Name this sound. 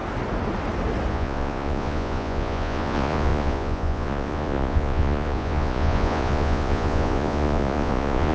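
waves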